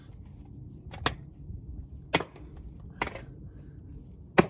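Sharp, hard knocks of a hand tool striking a plastic toy on concrete, about five blows at uneven intervals, the last two close together near the end.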